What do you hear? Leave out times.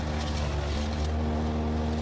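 Trailer wood chipper's engine running steadily at high speed, its pitch sagging briefly a few times as limbs and brush are fed in and load it down, with scattered cracks and knocks from the material going through. The mini skid steer's engine runs alongside.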